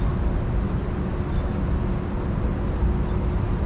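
Steady low rumble, with a faint series of quick high chirps or ticks at about five a second over the first three seconds.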